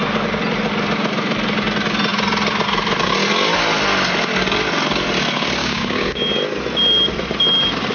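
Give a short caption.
A group of motor scooters riding past one after another, small engines running steadily, with voices mixed in.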